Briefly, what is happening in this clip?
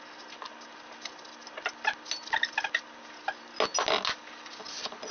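Scattered clinks and knocks of metal engine parts (two-stroke crankcase halves and crankshaft) being handled and set down on a wooden workbench.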